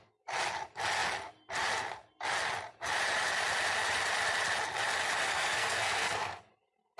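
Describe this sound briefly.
Mini portable sewing machine running in short stop-start bursts: eight quick runs.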